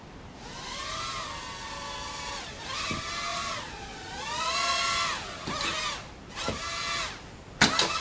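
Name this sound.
drone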